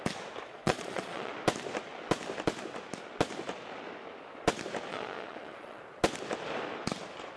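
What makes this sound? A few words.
fireworks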